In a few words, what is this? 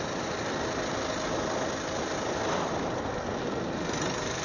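mini bike engine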